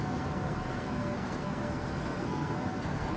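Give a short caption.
Steady airliner cabin noise while taxiing: a low rumble under the steady whine of the jet engines, with a few faint ticks.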